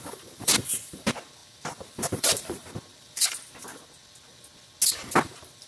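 Hands handling electrical wire and tools on a wooden workbench: irregular light clicks, taps and rustles, the loudest about a second in and again near the end.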